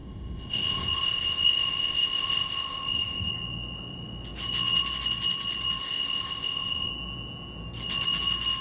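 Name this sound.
altar bell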